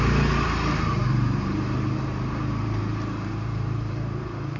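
A motor vehicle engine running, loudest in the first second or so and then easing off, with a couple of faint clicks later on.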